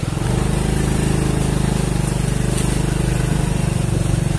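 Motorcycle engine running steadily close by, a low even putter.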